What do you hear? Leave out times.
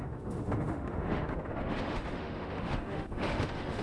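Strong gusting wind buffeting the microphone.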